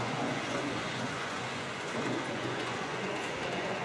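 Model trains running on a large layout's tracks: a steady rolling, rushing noise of many small wheels on rails, blended with the hum of the exhibition hall.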